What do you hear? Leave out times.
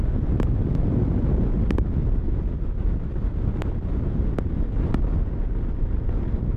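Strong wind buffeting a helmet microphone on a motorcycle at speed, a steady low rumble of wind noise with scattered faint clicks.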